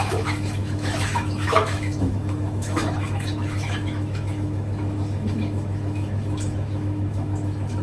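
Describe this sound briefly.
Water splashing, as in a bathtub.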